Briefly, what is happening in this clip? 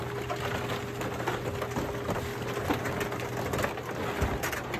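Hydraulic car crusher flattening a pickup truck.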